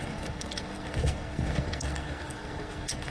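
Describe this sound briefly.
Small handling noises of thin card and plastic Lego bricks being placed and pressed down on a shelf board: scattered light clicks, taps and paper rustles, over a faint steady hum.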